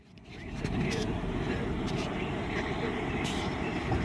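Steady low rumble of an idling car, heard from inside the car, with a few faint knocks as the phone is handled.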